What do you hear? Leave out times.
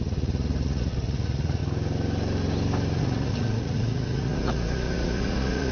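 Polaris RZR XP 1000 side-by-side's twin-cylinder engine running, heard from inside the open cab, its speed rising and falling repeatedly as the throttle is worked. A few sharp knocks come through over it.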